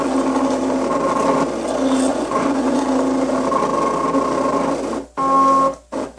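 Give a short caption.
Cricut Personal Cutter (CRV001) cutting letters: its motors whir as the rollers and blade carriage move in short strokes, the pitch shifting from one move to the next.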